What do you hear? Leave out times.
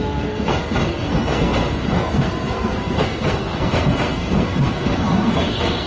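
JR West 223 series 1000 electric train pulling out of a station, its wheels clacking over rail joints and points in irregular pairs over a steady rolling rumble.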